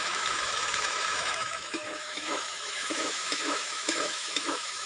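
Onion, tomato and spice paste frying in oil in a large metal kadai, sizzling steadily. From about two seconds in, a wooden spatula stirs it in repeated strokes, about two a second. This is the masala being fried down after turmeric is added.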